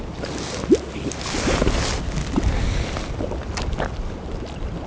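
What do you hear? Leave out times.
Wind buffeting the microphone over the wash of harbour water.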